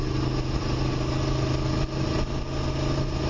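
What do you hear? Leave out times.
Aprilia Tuono V4 1100 RR's 1077 cc V4 engine running at a steady cruising speed, heard from the rider's seat.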